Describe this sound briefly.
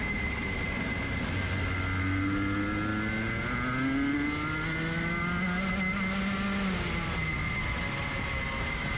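Rotax Max Junior 125 cc single-cylinder two-stroke kart engine at racing speed, its pitch climbing along each straight and dropping as the driver brakes for the corners, several times over.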